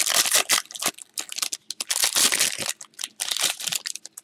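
Foil trading-card pack wrapper crinkling in quick irregular bursts as it is torn open and the card stack pulled out, stopping about four seconds in.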